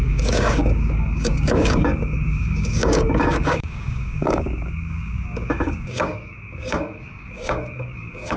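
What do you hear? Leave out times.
Chef's knife chopping red bell pepper and zucchini on a wooden cutting board.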